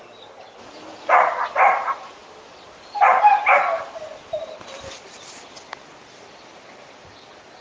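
A caged dog whimpering faintly, then barking four times in two quick pairs, then whimpering again. It is a dog kept shut in a cage all day and barking constantly.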